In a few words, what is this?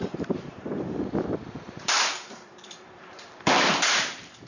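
pistol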